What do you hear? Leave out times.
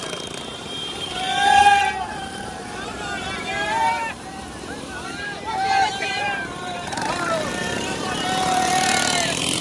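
Motorcycle engines and road noise of a moving procession.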